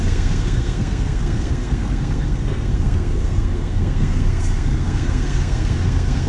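Charter sport-fishing boat's engines running steadily at low speed while it manoeuvres, an even, low-pitched drone.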